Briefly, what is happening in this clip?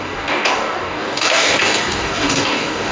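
Semi-automatic round-bottle labelling machine with a date coder being worked by its hand lever: a few sharp mechanical clicks and knocks at irregular spacing.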